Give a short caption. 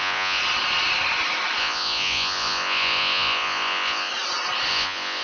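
Vacuum cleaner running at reduced power, its hose nozzle sucking dust out of a laptop's cooling fan: a steady rushing hiss whose tone shifts a little as the nozzle is moved.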